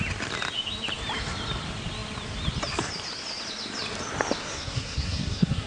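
Small songbirds chirping and twittering, many short quick calls overlapping, over a low outdoor rumble with a few light clicks.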